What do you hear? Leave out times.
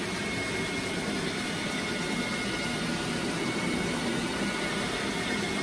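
Rotary hot-water carpet extraction tool working across carpet on its vacuum hose: a steady rushing suction noise with a thin, high whistle running through it.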